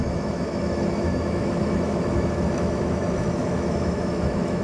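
Cabin noise inside an Embraer ERJ-145 regional jet taxiing: its rear-mounted Rolls-Royce AE 3007 turbofans run steadily, a high steady whine over a low rumble.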